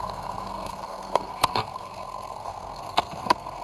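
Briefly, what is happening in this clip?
Handling noise from a webcam being moved among plastic toy car track pieces.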